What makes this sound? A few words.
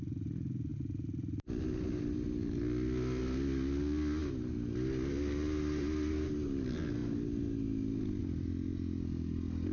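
motorcycle engine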